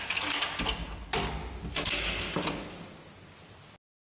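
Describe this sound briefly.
A 3D-printed key copy sliding into a door lock cylinder and turning it, with a string of sharp metallic clicks and rattles from the lock and lever handle as the copied key works the lock.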